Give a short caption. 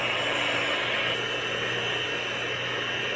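A small electric appliance motor running continuously, a steady whirring with a faint high whine.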